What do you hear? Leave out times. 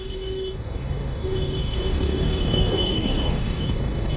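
Vehicle horns honking in traffic over the steady rumble of a moving scooter and wind on the microphone.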